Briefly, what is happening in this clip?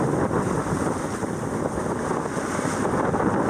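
Loud, steady rushing noise of wind and water aboard a sailboat under way, with no distinct tones or knocks.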